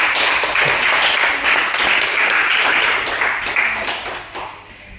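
A small group applauding with their hands, the clapping dying away about four and a half seconds in.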